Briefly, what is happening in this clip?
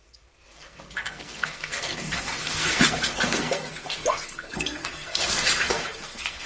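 Muddy water in a flooded cave passage sloshing and splashing irregularly, stirred by a caver diving under it.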